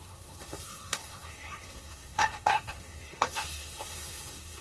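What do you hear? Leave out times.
Sausages sizzling in a frying pan over an open wood fire.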